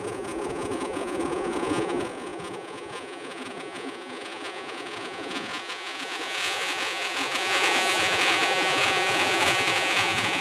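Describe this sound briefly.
Rushing roar of a Shinkansen high-speed train running out of sight.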